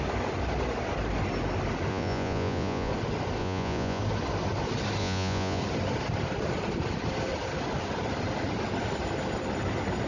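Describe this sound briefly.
City street traffic heard from above: a steady road noise.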